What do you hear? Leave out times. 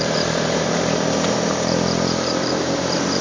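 A small engine running steadily with a low, even pulse.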